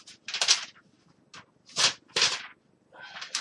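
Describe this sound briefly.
Handling noise: a string of short rustles and scrapes from arm and hand movement close to the microphone.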